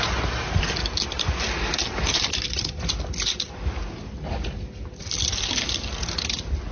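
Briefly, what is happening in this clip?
Dry crackling and crinkling rustle in two spells.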